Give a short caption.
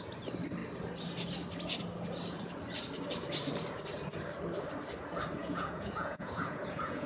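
Northern cardinals giving short, sharp chip notes, repeated irregularly.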